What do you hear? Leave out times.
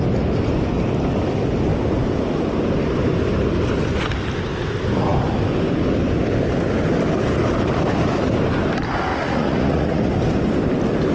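Wind blowing across the microphone over waves washing against a sandstone rock ledge.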